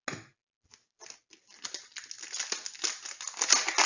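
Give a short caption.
A few light scattered clicks.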